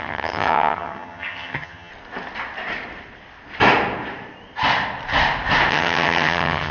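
Irregular thuds and knocks, busier and noisier in the second half.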